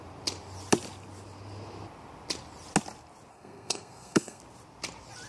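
Spector survival bow shooting four arrows in quick succession: each shot is a sharp snap of the bowstring followed about half a second later by the smack of the arrow hitting the foam target.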